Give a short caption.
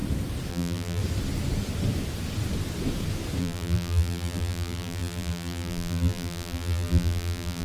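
A thunderclap.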